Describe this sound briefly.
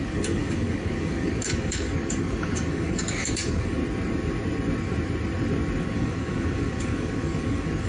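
Steady fan-like mechanical hum.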